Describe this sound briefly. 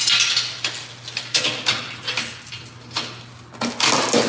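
Metal clinking and rattling from a steel shipping crate being unbolted, with several short runs of a cordless drill backing out the crate bolts.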